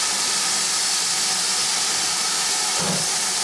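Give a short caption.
Steam locomotive, the 9400 class pannier tank No. 9466.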